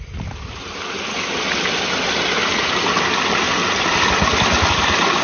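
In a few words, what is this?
stream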